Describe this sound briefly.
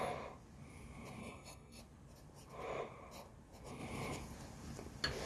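Graphite pencil scratching on sketchbook paper in short, faint strokes as a date is written.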